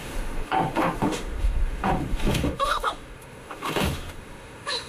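Steel motorcycle hitch carrier being lifted and shifted by hand: a series of irregular metal clanks and rattles as its rails knock together.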